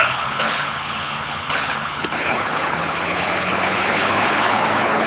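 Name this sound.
vehicle engine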